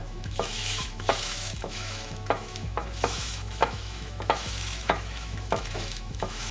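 Bread frying on a ridged grill pan with a light sizzle, while a wooden spatula presses and scrapes the slices with sharp taps about every two-thirds of a second.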